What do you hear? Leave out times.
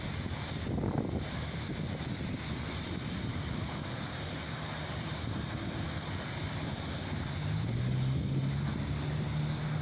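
Compressed air hissing steadily from a hand-held air lance, blowing dust and loose gravel out of a pothole being prepared for asphalt patching.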